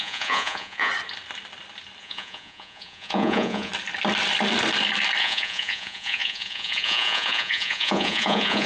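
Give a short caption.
Chopped ginger and garlic sizzling in hot coconut oil in a metal pot, stirred with a steel spoon that scrapes and clicks against the pot. The sizzle swells and fades as the spoon moves them around.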